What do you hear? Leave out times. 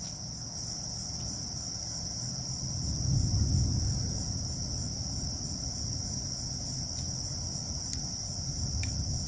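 Low rolls of distant thunder.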